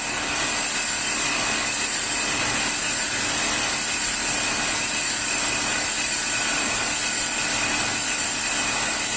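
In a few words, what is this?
polishing machine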